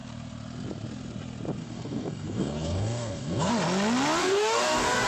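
Suzuki GSX-R sport bike's inline-four engine idling with a few short blips of the throttle, then revved up about three seconds in and held at high revs as the rear tyre spins on the asphalt in a smoky burnout, with a hiss of tyre noise over the engine.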